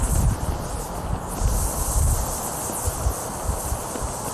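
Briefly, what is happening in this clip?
Open fire crackling in a metal brazier.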